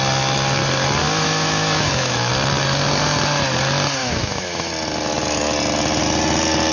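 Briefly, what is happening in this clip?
Ogawa 16-inch two-stroke chainsaw ripping along a log under load.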